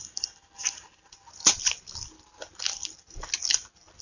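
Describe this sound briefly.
Close-miked chewing of soft steamed momos dipped in chutney: wet smacks and clicks of lips and tongue in irregular bursts.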